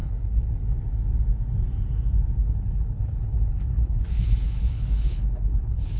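Electric car (Tesla Model 3 Performance) driving: a steady low rumble of road and tyre noise with no engine sound, and short bursts of hiss at the start, about four seconds in and near the end.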